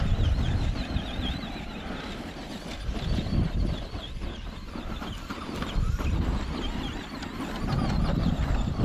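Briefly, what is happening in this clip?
Wind gusting on the microphone, with the thin whine of a Traxxas Stampede 2WD RC truck's electric motor rising and falling as it drives up the hill.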